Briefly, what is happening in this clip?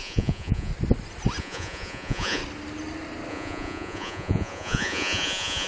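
Electric motor and drivetrain of a Traxxas Stampede 4x4 radio-controlled monster truck whining up and down in pitch as it speeds up and slows.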